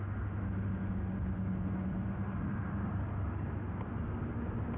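Steady low hum under a hiss, with no voices: the background noise of an old outdoor home-video soundtrack. There are two faint clicks near the end.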